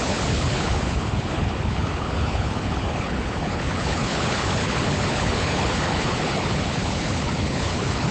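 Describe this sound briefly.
Surf washing onto a sandy beach, a steady hiss of breaking waves.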